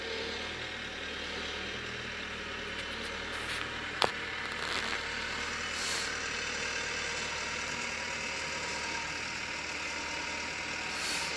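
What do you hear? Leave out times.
Vehicle engine idling, heard from inside a car's cabin.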